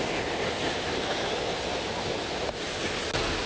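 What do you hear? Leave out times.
Steady rush of river water, with wind buffeting the microphone.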